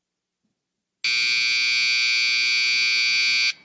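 A loud, steady electric buzzer sounds for about two and a half seconds, starting about a second in and cutting off sharply: the signal that ends a minute of silence.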